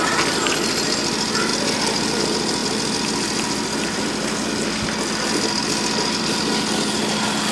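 A steady mechanical hum, like an engine running, with a constant low tone under an even hiss.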